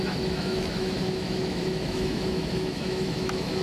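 Cabin noise of an Airbus A319-132 taxiing, heard from a window seat over the wing: the steady hum of its IAE V2500 engines at low thrust and the cabin air system, with a steady low drone and a few faint clicks.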